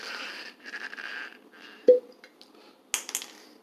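A glass wine bottle being uncorked: rough rubbing and scraping as the cork is worked out of the neck, then one sharp pop a little past one and a half seconds in, followed by a few light clicks.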